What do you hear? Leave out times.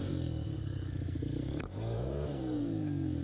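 Dirt bike engine revving up and down over and over as the bike is worked up a steep, rocky trail, with a few knocks as it strikes rock.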